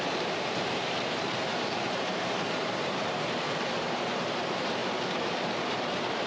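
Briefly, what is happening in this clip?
Case IH 6088 combine running steadily while harvesting corn, its Drago corn head taking in the rows.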